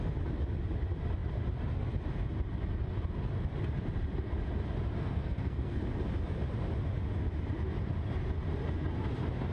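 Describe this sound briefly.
A mixed freight train's cars (refrigerated boxcars, autoracks and boxcars) rolling past close by: a steady, loud rumble of steel wheels on the rails, going on without a break.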